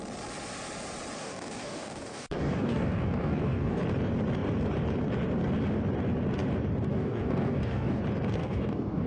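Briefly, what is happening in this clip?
Collapse of the 32-storey Supertech twin towers in a controlled demolition.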